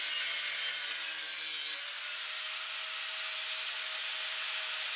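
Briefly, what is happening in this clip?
Electric angle grinder with a cut-off disc cutting into a chair frame.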